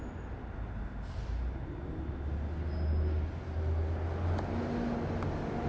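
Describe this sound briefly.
MBTA diesel commuter train running on the tracks.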